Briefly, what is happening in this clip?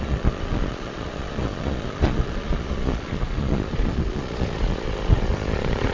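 Supermoto motorcycle engine running at road speed, heard with wind rushing over a helmet-mounted camera's microphone.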